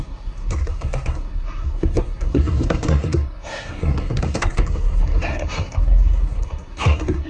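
Computer keyboard being typed on: irregular runs of key clicks with short pauses between them.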